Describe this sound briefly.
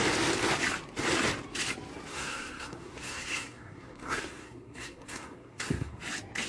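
Plastic sack crinkling and rustling as it is handled, mixed with a trowel scraping and smoothing wet plaster.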